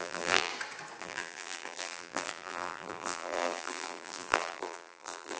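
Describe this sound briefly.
Cardboard packaging being handled: the flaps and a snug inner box scraping and rustling under the hands.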